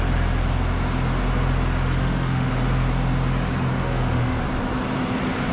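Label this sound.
paving machine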